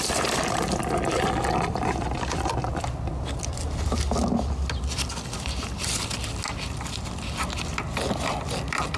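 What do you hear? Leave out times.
Gloved hands working a plastic retaining clip and metal fuel line fittings free at a fuel pressure regulator, making irregular clicks, scrapes and glove rustling.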